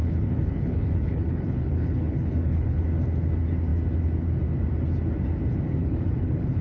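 Jet airliner's turbofan engines and airflow heard inside the cabin in flight: a steady, deep rumble with a faint steady high tone above it.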